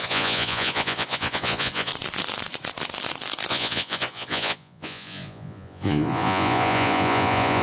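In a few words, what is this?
welding arc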